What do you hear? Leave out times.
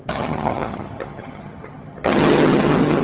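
Firecrackers going off at close range.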